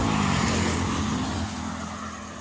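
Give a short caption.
A motor vehicle driving past close by on the road.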